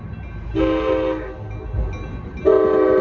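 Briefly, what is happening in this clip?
Horn on the lead cab car of an Altamont Commuter Express push-pull train sounding for the grade crossing.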